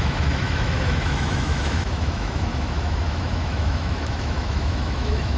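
A vehicle engine idling: a steady low rumble under even street noise.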